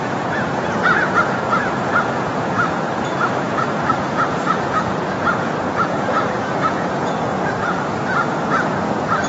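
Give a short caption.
Birds calling faintly.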